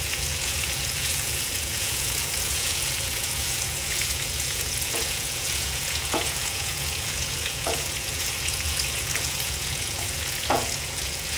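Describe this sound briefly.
Sliced pork belly, onion and carrot sizzling steadily in a nonstick frying pan as they are stir-fried.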